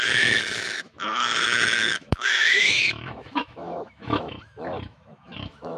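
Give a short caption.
Day-old piglet squealing loudly in long, rising squeals as its needle teeth are clipped with a cutter.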